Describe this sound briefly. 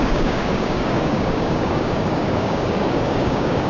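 Atlantic surf breaking on a sandy beach.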